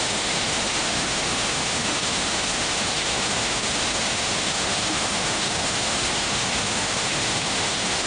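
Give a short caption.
Steady heavy rain falling, streaming off the edge of a roof.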